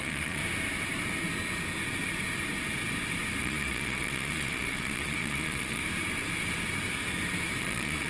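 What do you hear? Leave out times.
Helicopter in flight, heard from inside the cabin: a steady drone of engine and rotor with a thin high whine over it, unchanging throughout.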